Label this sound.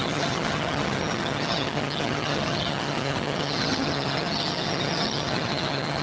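outdoor ambience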